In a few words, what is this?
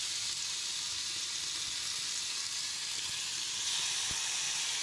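frying meat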